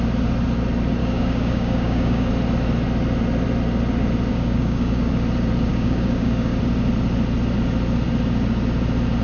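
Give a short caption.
A ship's engine running steadily: a loud, even low drone that does not change.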